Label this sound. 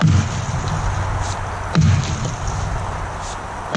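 axe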